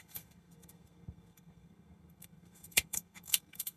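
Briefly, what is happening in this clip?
Hands handling a roll of tape and small 3D-printed plastic parts.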